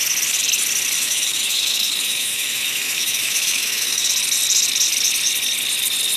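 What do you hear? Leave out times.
Handheld pressure sprayer misting a reptile vivarium.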